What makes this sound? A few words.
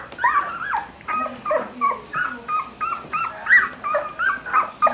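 puppy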